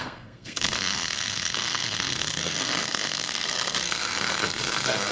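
MIG welding arc on a steel frame plate. The arc strikes about half a second in and then runs with a steady hiss.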